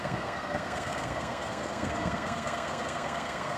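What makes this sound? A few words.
diesel locomotive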